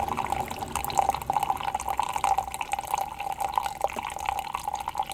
A kitchen counter in Chestnut Mountain, Georgia, USA - Cuppa
Does popping a pod of coffee into a Keurig coffee maker count as "brewing" coffee?